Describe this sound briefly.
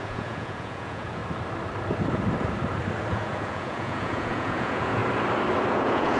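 A multiple-headed set of four DB V160-family diesel-hydraulic locomotives working a heavy tank-wagon train, engines running under load with a steady high whine over the exhaust and wheel noise.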